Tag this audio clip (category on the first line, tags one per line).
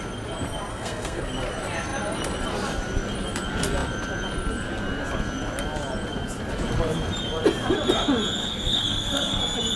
Soundscapes > Urban
break
breaks
field-recording
platform
rail
railway
railway-station
station
train
trains